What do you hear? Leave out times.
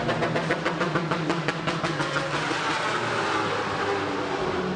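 Racing motorcycle engines revving and passing, their pitch rising and falling again and again.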